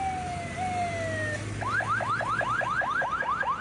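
Police vehicle siren: two slow falling tones, then from about two seconds in a fast yelp of rising sweeps, about five a second, over the low hum of passing traffic.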